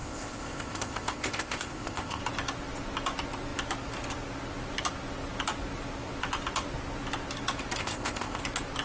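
Typing on a computer keyboard: faint, irregular key clicks in short runs, starting about a second in.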